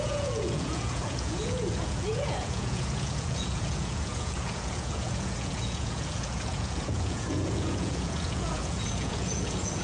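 Steady hiss of falling or running water, with faint distant voices in the first couple of seconds.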